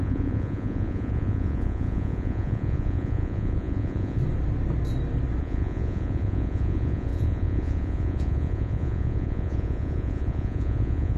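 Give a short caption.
MTR Kwun Tong Line M-Train electric multiple unit heard from inside the carriage: a steady low running rumble in the tunnel.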